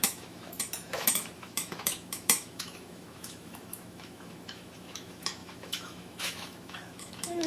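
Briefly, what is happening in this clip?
Metal chopsticks clicking and scraping against a serving tray and a small sauce bowl while eating steamed squid, in scattered light taps, with chewing sounds.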